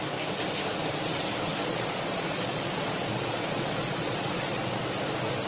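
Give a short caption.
Steady hiss from the stove as the fried masala cooks on high flame in a steel kadai.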